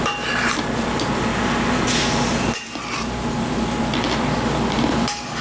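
Metal spoon scraping and clinking against a stainless steel mixing bowl while scooping out chocolate pudding: a series of short scrapes and taps over a steady low hum.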